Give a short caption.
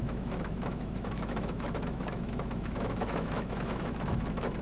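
Steady rain falling, with many single drops landing close by in an irregular stream of small ticks.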